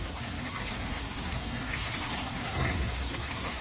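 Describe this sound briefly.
Salmon pieces coated in fish sauce and tapioca starch sizzling steadily in a pan of frying oil over low heat, with small scattered crackles.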